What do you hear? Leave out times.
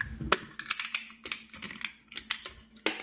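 Small screwdriver working the screws out of a spring airsoft pistol: many irregular little clicks and short scraping sounds as the driver turns and the pistol parts are handled, a few clicks standing out louder.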